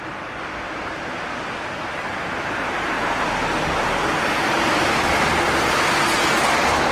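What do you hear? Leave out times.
A column of Mercedes police vans and police cars driving past on a city street.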